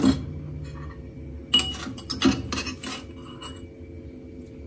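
Kitchenware clinking: a sharp knock just after the start, then a cluster of quick clinks with a short high ring from about two to three seconds in.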